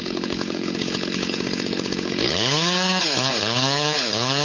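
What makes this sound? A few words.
chainsaw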